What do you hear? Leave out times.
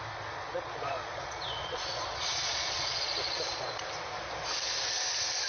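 Two coupled Class 321 electric multiple units running into the platform and slowing.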